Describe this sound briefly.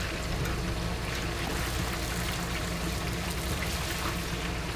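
Hot oil in a wok sizzling and crackling steadily as pieces of braised duck deep-fry, over a steady low hum, with a few light clicks.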